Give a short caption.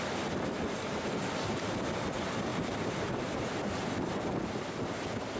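Steady rush of wind buffeting the microphone and churning wake water behind a fast-moving glacier cruise boat, loud and unbroken.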